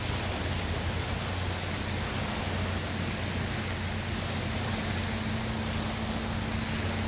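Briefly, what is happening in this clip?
Calm sea water washing and lapping in the shallows along a concrete seawall: an even, steady hiss with a low steady hum underneath.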